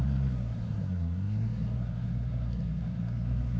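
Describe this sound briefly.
Lifted Jeep Wrangler Unlimited engine working hard under load as it crawls over rocks.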